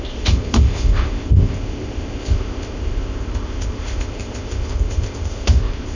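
Typing on a computer keyboard: a quick run of key taps in the first two seconds, then a few scattered taps.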